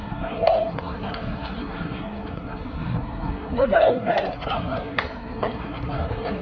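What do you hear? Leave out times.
Softball field sounds: players' voices and shouts carrying across the field, over a steady noise bed, with a dozen or so sharp knocks and claps scattered through it, such as a bat striking the ball or a ball landing in a glove.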